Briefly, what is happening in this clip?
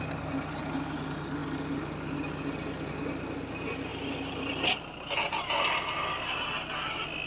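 Tractor engine running steadily under load, driving a PTO-powered double auger pit digger that bores into the soil.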